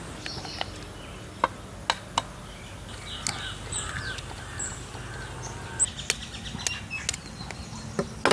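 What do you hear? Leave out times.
Irregular sharp clicks and knocks, a dozen or so scattered through.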